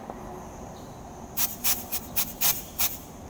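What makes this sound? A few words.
cutting torch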